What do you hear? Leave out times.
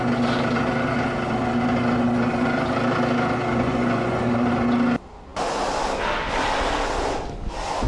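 Commercial bowl cutter (food chopper) running, its motor giving a steady hum with a whir of blades as it chops carrots and onions.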